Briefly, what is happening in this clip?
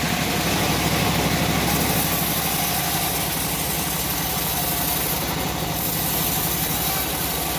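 Homemade bandsaw mill running steadily, its blade sawing lengthwise through a short teak log.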